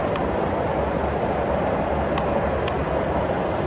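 Steady low hum with constant hiss, unchanging throughout, broken only by three faint, short ticks.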